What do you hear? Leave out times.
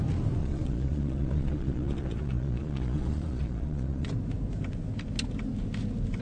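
Volkswagen Polo 6N2 heard from inside the cabin while driving: a steady engine and road rumble. The engine note rises several times as the car accelerates and drops off sharply between rises. Scattered light clicks and rattles sound throughout.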